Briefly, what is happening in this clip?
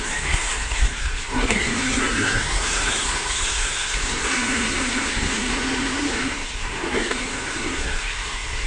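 Small electric motor of an RC construction vehicle whining in several short runs, speeding up and slowing, with birds chirping in the background.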